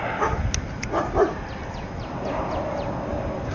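Short yipping animal calls about half a second in, then a quick run of high, falling chirps.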